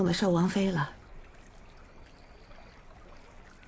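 A woman speaks one short line in Mandarin. After about a second she stops and only a faint, steady background hiss remains.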